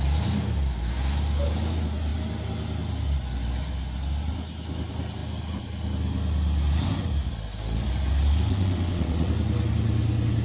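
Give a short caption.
1960 Chevrolet Impala's 348 big-block V8 running just after starting, steady and loud.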